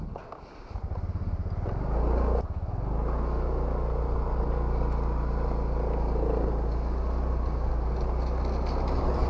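Motorcycle engine pulling away and then running at a steady drone as the bike is ridden. There is a short dip and change in pitch about two and a half seconds in.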